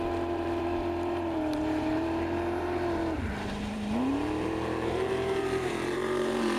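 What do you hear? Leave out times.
Motorboat engine running at speed, its pitch dipping and climbing again several times as the throttle changes.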